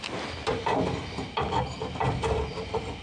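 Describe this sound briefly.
A metal fuel-tank strap being worked by hand into its slot in a car's underbody, giving a handful of irregular clinks and knocks of metal against metal.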